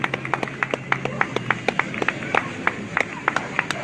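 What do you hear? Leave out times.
Hand clapping.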